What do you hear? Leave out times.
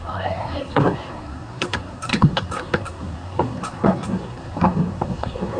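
Scattered faint clicks and light knocks of hands handling the brass hose fittings on a NAVAC refrigerant manifold gauge set.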